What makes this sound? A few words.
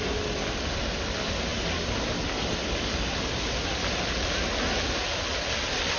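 fountain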